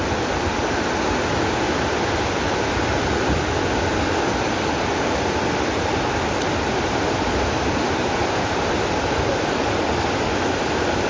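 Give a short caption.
Nyahururu Falls heard close up from below: a steady, loud rush of falling water with no break.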